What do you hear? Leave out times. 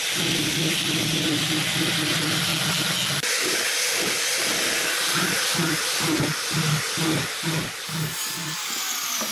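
Power woodworking tools cutting and shaping wood in several short takes. The tool's tone repeatedly sweeps down in pitch.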